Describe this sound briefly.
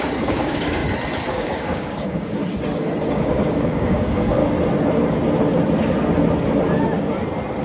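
Steel roller coaster train rumbling along its track.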